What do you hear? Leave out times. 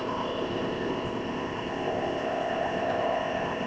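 Train noise at a station.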